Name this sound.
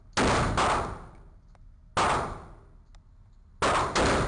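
rifle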